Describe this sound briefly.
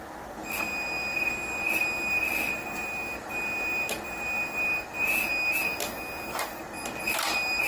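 Electric drive motors and lift servo of a radio-controlled Cat skid steer loader, a high steady whine that starts and stops as the machine drives and works its forks.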